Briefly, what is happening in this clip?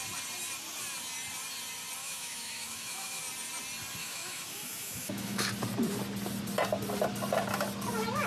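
Tool work on rusty metal.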